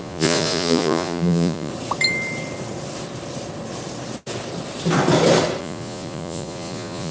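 Dishes and utensils clattering in a stainless steel sink during hand dishwashing, in two bursts, one about half a second in and one about five seconds in. The sound cuts out for a split second twice.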